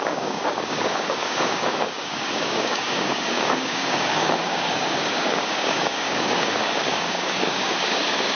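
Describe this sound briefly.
Surf breaking and washing, with wind buffeting the microphone, and a Sea-Doo jet ski's engine running faintly underneath as it heads out through the waves.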